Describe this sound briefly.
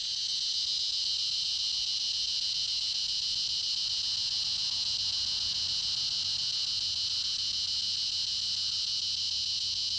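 Resonant cicada (Neotibicen resonans) calling in one long, unbroken high buzzing drone.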